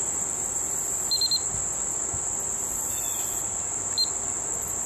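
A steady, high-pitched drone of summer insects. A quick run of four short high beeps comes about one and a half seconds in, and one more beep about four seconds in.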